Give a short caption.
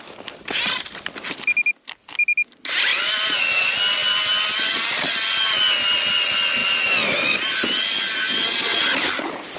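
Power ice auger boring through lake ice, a motor whine whose pitch sags and recovers as it bites.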